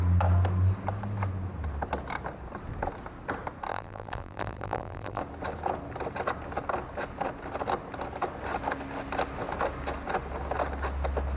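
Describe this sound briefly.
Screwdriver undoing the bolts on a car's plastic air filter housing: many small irregular clicks and scrapes of the tool against the fasteners and plastic.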